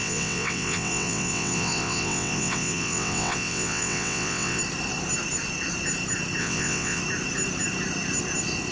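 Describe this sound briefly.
Steady insect chorus of crickets or cicadas with pulsing high trills and a thin steady whine, with faint chicken clucks now and then.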